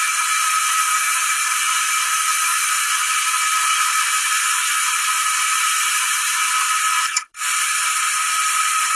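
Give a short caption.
Wood lathe spinning a western red cedar box lid while a gouge cuts it, a steady thin whir with no low end.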